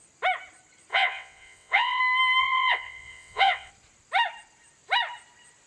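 Coyote barks blown on an MFK latex diaphragm call: two short barks, a steady howl note about a second long, then three more short barks. This is the plain bark typical of beginners on the call, without the raspy tone of a loosely held call.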